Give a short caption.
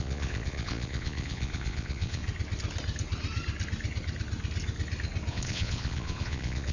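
A small engine running steadily with a fast, even throb.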